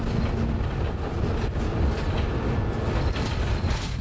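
1993 Orion V transit bus under way, heard from inside: its Detroit Diesel 6V92 two-stroke V6 diesel runs steadily under the clatter of body rattles and road noise.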